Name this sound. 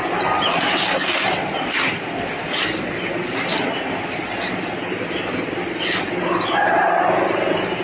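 rustling leaves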